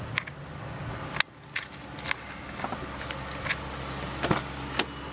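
Clicks and knocks from handling inside a 2008 Ford Expedition Max, about eight of them spread over five seconds, over a steady low hum. The background cuts off suddenly about one and a half seconds in, then builds back.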